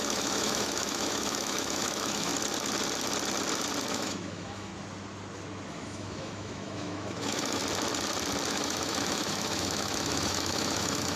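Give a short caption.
Sewing machine running steadily as it stitches a hand-guided, free-motion embroidery border on hooped fabric.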